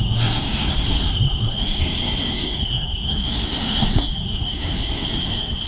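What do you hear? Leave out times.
Steady high-pitched chorus of small calling animals.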